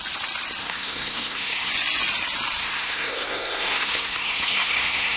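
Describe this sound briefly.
Pieces of fish frying in hot oil in an iron pan over a wood fire: a loud, steady sizzle.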